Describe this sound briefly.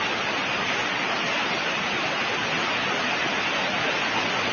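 Steady background hiss with no other sound.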